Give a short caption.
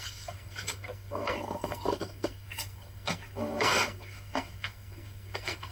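A fork scraping and clicking against a foam takeout container as food is picked up, in short irregular strokes, between soft chewing sounds, over a faint steady low hum.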